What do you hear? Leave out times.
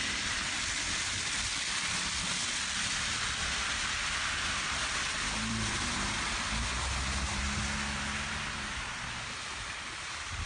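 Traffic on a snow-covered, slushy street.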